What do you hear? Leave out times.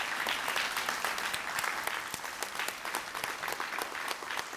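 Audience applauding in a long, steady round of dense hand clapping.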